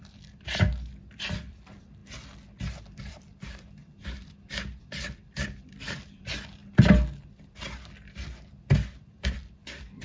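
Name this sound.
dough mixing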